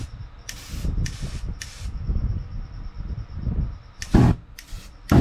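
Short hissing bursts from an aerosol spray-paint can, four in quick succession, then two louder whooshing bursts near the end as a flame flares up in front of the painting.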